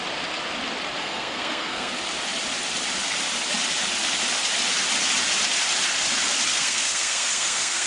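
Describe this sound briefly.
Small waterfall splashing down a mossy rock face into a pond.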